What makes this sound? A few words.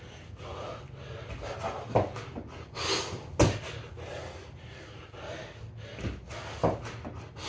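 breathing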